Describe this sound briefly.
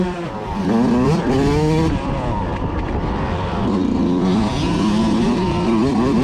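Motocross dirt bike engine heard from the handlebars while riding, its pitch repeatedly rising under throttle and dropping again through gear changes and corners.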